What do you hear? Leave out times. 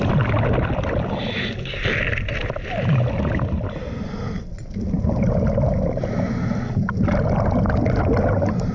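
Scuba diver breathing through a regulator underwater.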